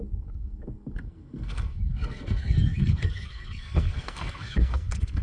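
Water splashing at the boat as a small hooked bass is fought and reeled in, over wind rumble on the microphone; the splashing picks up about halfway through.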